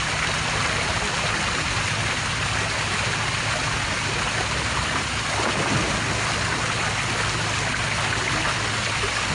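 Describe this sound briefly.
Steady rush of moving water with a faint low steady hum underneath.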